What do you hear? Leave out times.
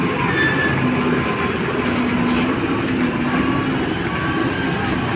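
Heavy truck engine labouring at low revs while a loaded semi-trailer climbs a tight hairpin, its pitch slowly rising and falling, with a high whine gliding above it and a few sharp clicks.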